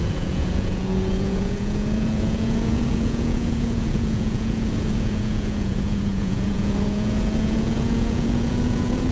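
Sport motorcycle engine running under way, its steady tone climbing slowly as the bike gathers speed, under a loud rush of wind and road noise.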